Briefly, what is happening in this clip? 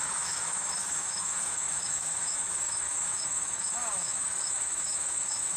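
Steady, high-pitched insect trilling, with a fainter insect call pulsing at an even beat underneath.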